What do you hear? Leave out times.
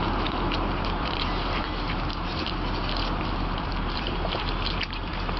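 Cats eating wet canned cat food close up: many small, quick chewing and smacking ticks over a steady low hum.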